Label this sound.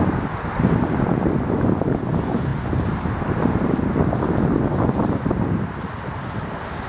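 wind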